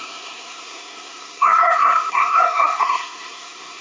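A dog whining: a run of short, high, steady-pitched whines, faint, starting about one and a half seconds in.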